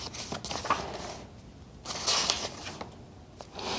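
Paper notebook pages and covers being handled and turned: several short rustling swishes with small clicks, the loudest about two seconds in.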